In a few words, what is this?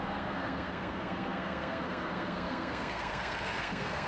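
construction machinery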